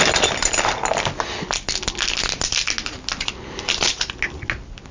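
Thin clear plastic parts bag crinkling and rustling in the hands, with irregular crackles and a single sharper click about four seconds in.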